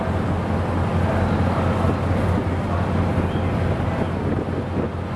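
A ferry's engines droning as a steady low hum, with wind buffeting the microphone on deck.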